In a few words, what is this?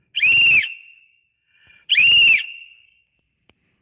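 whistle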